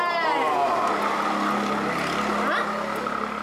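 A motor engine's steady hum that slowly fades, with a short spoken phrase at the start and a brief exclamation near the end.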